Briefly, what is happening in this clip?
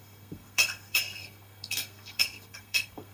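A dozen or so light, sharp clicks and clinks at irregular intervals.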